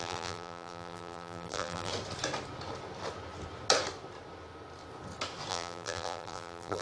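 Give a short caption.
Metal spatula scraping and knocking against a metal kadai as milk and sugar are stirred, in irregular strokes.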